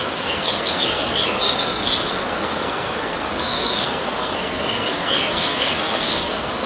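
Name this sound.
bird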